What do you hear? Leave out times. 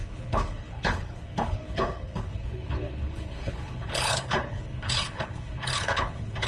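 Ratchet wrench clicking as it works a bolt on a car's exhaust mounting, loosening it to drop the exhaust.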